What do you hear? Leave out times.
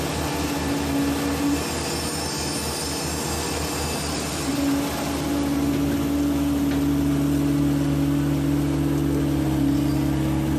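PC120 excavator's diesel engine and hydraulics running steadily, heard from inside the cab.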